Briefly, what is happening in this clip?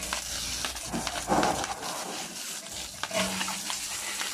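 Pressure-washer jet hitting an alloy wheel and tyre, a steady hissing spatter as cleaner is rinsed off, with a pitched hum coming and going.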